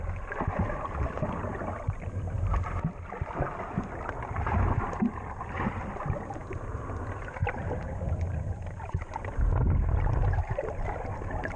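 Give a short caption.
Muffled sloshing and gurgling of sea water around a camera held just below the surface, rising and falling in uneven surges, with scattered small knocks.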